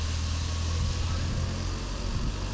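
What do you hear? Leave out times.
A steady low engine hum, like a motor idling, with a faint hiss above it.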